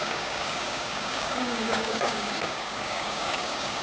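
Wooden spatula stirring chiles and greens in an aluminium pot over a steady sizzle, with three sharp knocks of the spatula against the pot a little after two seconds in.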